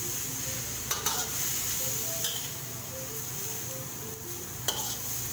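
Shredded white radish being stir-fried in a metal wok: a long metal spatula stirring and scraping through it over a steady sizzle, with a few sharper scrapes against the wok about a second in and again about four and a half seconds in.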